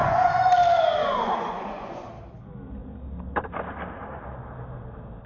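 Kendo sparring with bamboo shinai: a sharp strike with a foot stamp on the wooden floor, followed by a long drawn-out kiai shout that rises and falls. A few light clacks of shinai knocking together follow, then another sharp strike and the start of another held shout near the end.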